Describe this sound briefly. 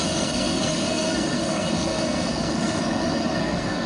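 ICE high-speed train standing at the platform with its on-board equipment running: a steady blower-like roar.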